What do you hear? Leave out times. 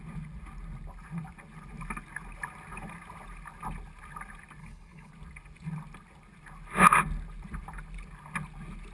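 Small sailing dinghy under way through chop, water washing and slapping against its hull. A few sharp knocks break through.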